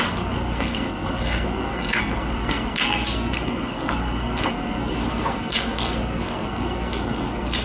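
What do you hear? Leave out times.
Close-miked chewing of food, with irregular wet mouth clicks and smacks, over a low steady hum.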